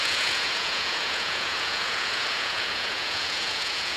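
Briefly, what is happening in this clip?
Aerojet Rocketdyne RS-25 liquid-hydrogen/liquid-oxygen rocket engine (developmental engine E0525) firing continuously during a static hot-fire test.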